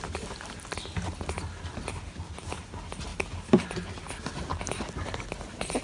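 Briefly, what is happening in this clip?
Newborn puppies suckling at their mother's teats: faint wet smacking and clicking.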